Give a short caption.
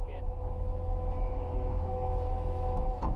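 Caterpillar 289D compact track loader heard from inside the cab: the diesel engine runs steadily under load with a hydraulic whine whose pitch rises and falls as the bucket pushes fill dirt.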